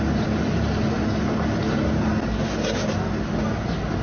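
A cleaver slicing through pork belly on a wooden chopping board: a few faint cuts and scrapes over a steady low hum.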